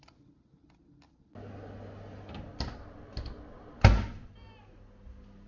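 A few soft clicks, then a loud thump about three and a half seconds in, followed by a brief, faint cat meow.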